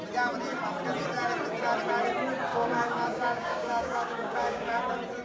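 Indistinct voices of several people talking over one another, with the echo of a large room.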